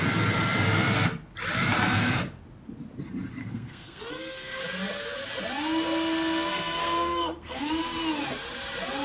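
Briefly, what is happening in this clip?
Electric servos of a metal RC Volvo EC160E model excavator whining as its boom, arm and bucket move. Each movement is a tone that rises, holds and falls away, and these overlap one after another.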